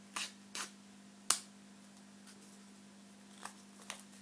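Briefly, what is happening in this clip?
Origami paper being folded and creased by hand.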